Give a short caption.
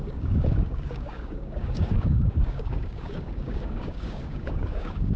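Wind buffeting the action camera's microphone in uneven gusts, over a steady wash of sea water against a plastic fishing kayak.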